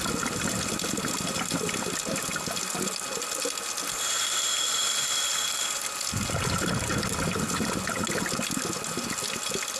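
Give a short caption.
Underwater sound of a diver breathing through a scuba regulator: a hiss on each inhale.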